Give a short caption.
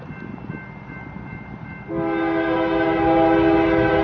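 Diesel locomotive air horn.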